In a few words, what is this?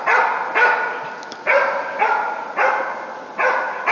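dog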